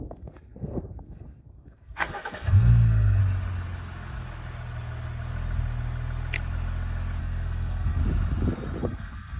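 Jeep Wrangler engine starting: a short crank about two seconds in, catching with a loud flare, then settling into a steady idle.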